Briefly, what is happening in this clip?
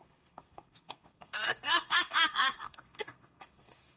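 Close-up eating sounds: chewing with irregular small clicks, like chopsticks or a spoon against a bowl.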